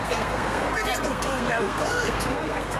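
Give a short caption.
Indistinct talking from several people over steady road-traffic noise with a low engine hum underneath.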